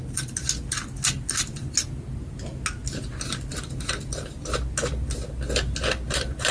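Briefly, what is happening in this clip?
Screwdriver turning out the screws on a Honda CG125-type motorcycle carburetor to free the float bowl.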